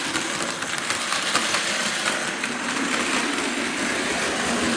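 Electric Thomas the Tank Engine model train running on its track: a steady small-motor whir with light, irregular clicking of the wheels on the rails.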